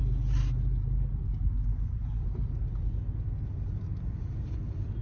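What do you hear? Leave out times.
Steady low rumble of the van's engine and road noise, heard from inside the cabin while it moves slowly in traffic.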